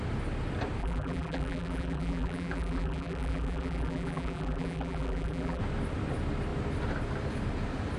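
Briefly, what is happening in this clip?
Heavy diesel logging machinery running steadily: a grapple skidder driving across the landing near a Tigercat knuckleboom loader, a continuous low engine rumble.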